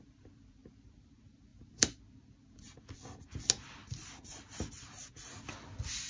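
Fingers pressing and rubbing a sticker down onto a paper planner page: faint paper rubbing and rustling with light ticks, and one sharp tap about one and a half seconds in.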